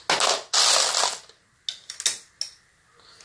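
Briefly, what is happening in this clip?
Brass .223 cartridge cases clinking and clattering as they are handled and set into a Dillon RL550B reloading press, with metallic clicks from the press.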